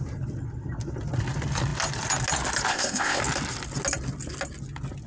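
Car running with a steady low hum in the cabin. About two seconds in, a quick string of clicks and rattles of handling noise as the phone is moved around, with a few more clicks shortly after.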